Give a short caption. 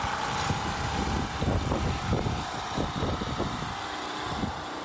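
Open-frame portable generator engine running steadily under a tarp shelter.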